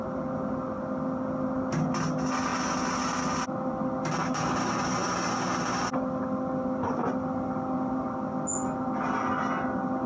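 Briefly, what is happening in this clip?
Electric arc welding on steel plate.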